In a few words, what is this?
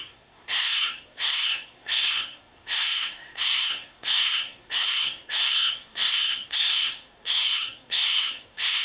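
myna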